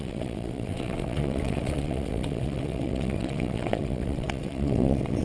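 Wind buffeting a camera microphone on a moving bicycle, mixed with the tyres rolling over a rough forest road, with scattered small clicks and rattles from the bike.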